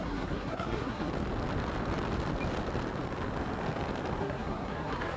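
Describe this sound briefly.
Steady rush of air over a microphone mounted on an E-flite Timber X RC plane as it descends to land.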